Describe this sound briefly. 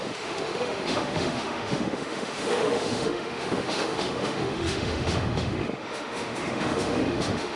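Container flat wagons of a freight train rolling past: a steady noise of wheels on rail with irregular clicks and clacks as the wheels cross rail joints.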